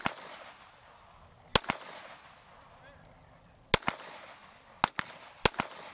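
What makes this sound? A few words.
gunshot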